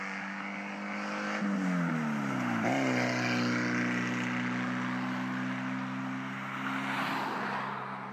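Classic Mini MPi's 1.3-litre A-series four-cylinder running with no exhaust fitted, loud and raw as the car drives past. The engine note drops steeply about one and a half seconds in, then holds a steady lower drone before cutting off abruptly near the end.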